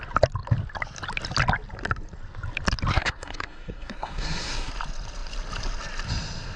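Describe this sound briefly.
Sea water splashing, sloshing and gurgling around a camera that dips in and out of the surface in choppy swell. It comes as an irregular run of short splashes and bubbling, with no steady rhythm.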